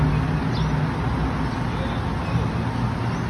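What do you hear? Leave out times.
Steady rumble of city road traffic, with a few faint high chirps over it.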